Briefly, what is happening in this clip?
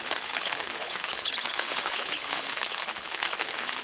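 Steady patter of rain, a dense even crackle with scattered sharper drops.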